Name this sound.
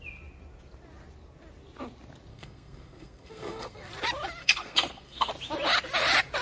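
rustling leaves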